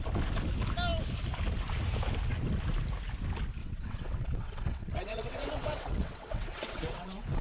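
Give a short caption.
Wind buffeting the microphone with a steady low rumble.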